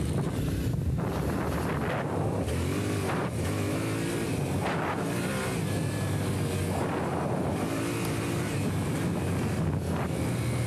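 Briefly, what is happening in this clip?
Adventure motorcycle engine running under way on a dirt track, its pitch rising and falling again and again as the throttle is worked and gears change. Wind noise on the on-board microphone runs throughout.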